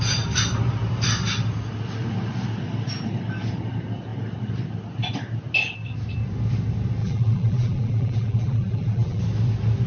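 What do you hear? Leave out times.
Restaurant room noise.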